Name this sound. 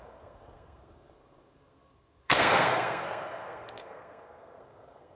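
revolver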